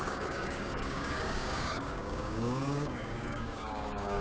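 Dirt bike riding on the trail, its motor pitch rising and falling with the throttle over a steady low rumble.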